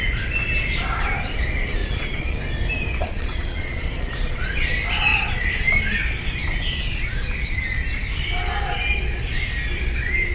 Pergola, Malvern, UK - Ducklings and Muntjac
Just before dawn and part of an overnight recording. In the forground a female mallard and her 6 ducklings vocalise and disturb the pond water. A muntjac calls in the background from the slopes of the Malvern Hills. 2 minutes from the end mice are heard running around the microphones and distant traffic begins the day. This is an attempt to use longer clips to provide an experience of the recording location.
MixPre 6 II with 2 Sennheiser MKH 8020s. The ducks are 10ft away and the muntjac half a mile from the microphones which are on a wooden deck at the edge of the garden pond.
England, United Kingdom